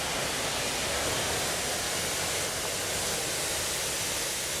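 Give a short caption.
An Austerity 0-6-0 saddle tank steam locomotive running past and away.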